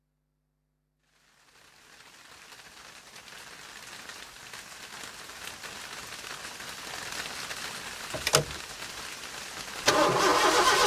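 A hiss fades in from silence and slowly grows louder, with a sharp click about eight and a half seconds in; then, near the end, an engine starts and runs loud and steady with a rapid, even pulse.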